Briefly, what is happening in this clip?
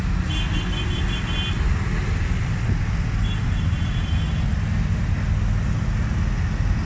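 A convoy of tractors driving past with a steady low diesel engine rumble.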